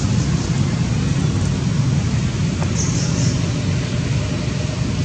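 A steady low rumble of background noise with no clear pitch, plus a brief faint high-pitched sound about three seconds in.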